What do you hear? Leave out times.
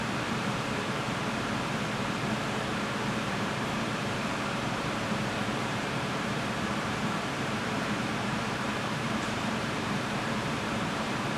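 Steady mechanical drone of kitchen machinery: an even rushing noise over a low hum that does not change.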